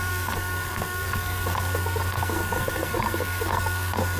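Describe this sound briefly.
Computer mouse clicks and scroll-wheel ticks, faint and irregular, over a steady low electrical hum.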